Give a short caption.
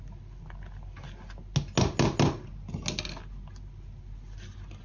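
Hammer striking the setting tool of a snap-button kit, driving a press-stud onto a metal backing plate.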